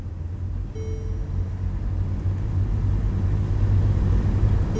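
Car interior noise while driving: a steady low engine and road rumble that grows louder as the car picks up speed. A short pitched chime sounds about a second in and again near the end.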